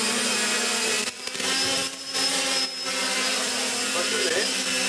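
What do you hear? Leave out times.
Electric motors and propellers of a quadcopter drone whirring steadily as it hovers.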